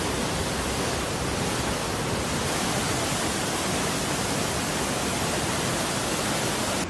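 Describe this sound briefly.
Fast, muddy floodwater rushing through a street in a steady, dense rush of noise.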